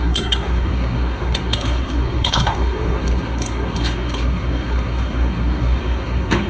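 Small glass dye jars with metal screw lids clinking and knocking as they are handled and capped: a scattering of sharp chinks with a brief ring, the loudest two about half a second in and about two and a half seconds in.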